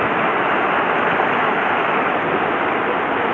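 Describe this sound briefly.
Mountain stream water rushing over rocks.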